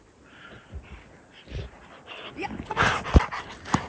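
A dog pushing through deep snow: breathy snuffling and panting, then from about three seconds in louder crunching of snow with a sharp thump.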